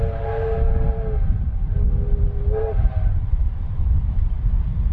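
Steam whistle of the R class steam locomotive R761 sounding a long blast that stops about one and a half seconds in. It then sounds a second, shorter and slightly lower blast about two seconds in, over a constant low rumble.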